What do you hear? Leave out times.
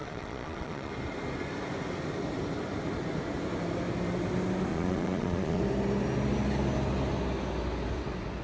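Scania fire engine's diesel engine pulling away from the station.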